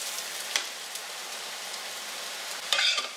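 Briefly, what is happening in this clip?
Salmon fillet and chopped onion sizzling steadily in a frying pan.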